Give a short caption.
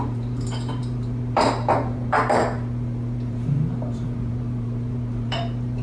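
Imperial stout poured from a glass bottle into a snifter glass.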